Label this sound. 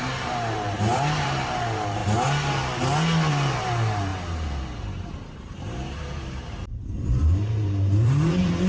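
car engine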